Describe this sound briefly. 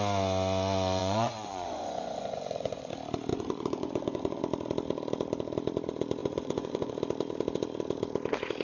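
McCulloch MAC 10-10 two-stroke chainsaw cutting through logs at high revs, its pitch sagging under load in each cut and rising again.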